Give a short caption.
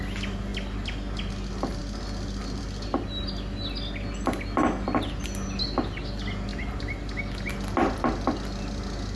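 Birds chirping and twittering in the background, with scattered clicks and clinks of a spoon and dish while food is spread on a baking tray, and a few soft low thumps of handling.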